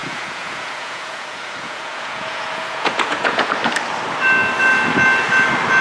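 Horn of an approaching Norfolk Southern EMD SD70ACC locomotive sounding in the distance from about four seconds in: a steady multi-note chord broken into blasts. Under it the train's rumble grows louder, with a few short clicks shortly before the horn.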